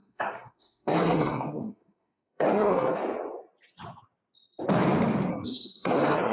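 Jai alai pelota in a rally, striking the court's walls and floor and the players' cestas: a string of loud cracks roughly every second, each ringing on in a long echo, with a few short high squeaks in between.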